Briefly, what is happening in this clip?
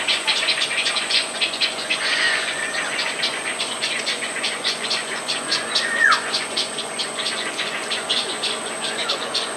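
A continuous fast rattling chorus of rapid even pulses, under a steady high whine. A few short calls come through.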